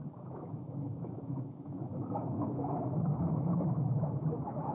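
A low, muffled rumbling noise with no clear tones, swelling about three seconds in and easing off toward the end.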